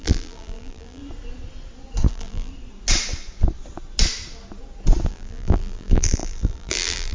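Handling noise from a fabric LED safety armband being held and worked: irregular taps and knocks, roughly one a second, some with short brushing rustles, the loudest about five seconds in.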